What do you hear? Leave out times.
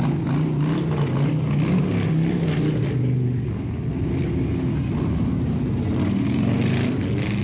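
A procession of cruiser and touring motorcycles riding slowly past one after another, their engines running with a low, steady note that rises and falls a little as each bike goes by.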